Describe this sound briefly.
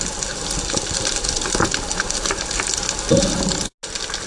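Underwater reef ambience picked up by a submerged camera: a steady crackling hiss full of scattered clicks.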